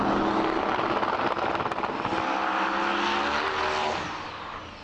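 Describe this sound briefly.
Twin-turbo V8 Mustang drag car launching at full throttle and accelerating hard down the strip, the engine note climbing and stepping as it goes.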